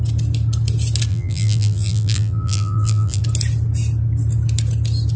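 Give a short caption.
Utility knife blade scraping at the printed month box on the label of a Hammar H20 hydrostatic release unit, in many short irregular scratches, marking the month it was installed. A steady low hum runs underneath.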